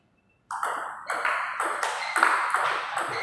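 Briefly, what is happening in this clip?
Table tennis rally.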